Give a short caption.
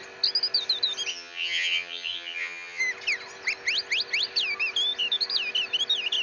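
Many small caged songbirds chirping and singing at once, a dense chorus of quick overlapping high chirps and trills with a few brief lulls.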